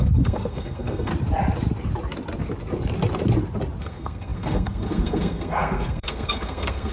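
Shepsky (German Shepherd–Husky mix) puppies' paws pattering and scrabbling on wooden deck boards, with scattered knocks, a heavy thump just after the start, and a few brief high squeaks.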